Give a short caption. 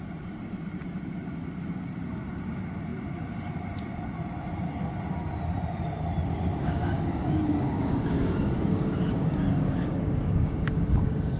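Electric low-floor tram approaching and running into the platform, its rumble of wheels on rails and running gear growing steadily louder as it comes alongside.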